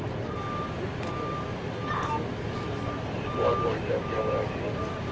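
A vehicle backup alarm beeping, one steady high tone repeating about three times every two seconds, starting about half a second in, over a low steady engine rumble, with indistinct voices.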